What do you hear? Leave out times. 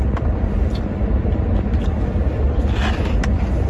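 Eating a lettuce salad.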